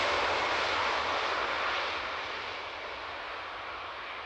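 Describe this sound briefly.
Boeing 787-8's Rolls-Royce Trent 1000 turbofans at takeoff power on the takeoff roll, a loud steady jet noise with a tone that slides down in pitch as the aircraft passes.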